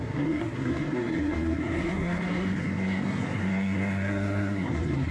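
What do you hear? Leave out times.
1300cc stock car engine under racing load, heard from inside the cockpit.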